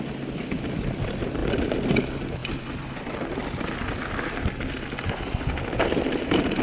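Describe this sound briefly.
Mountain bike ridden fast down a dirt forest trail: a steady rumble of the tyres on dirt with frequent rattles and knocks from the bike over roots and rocks, and wind buffeting the microphone.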